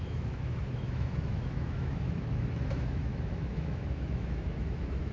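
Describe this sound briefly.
Steady low rumble of road traffic on an elevated roadway.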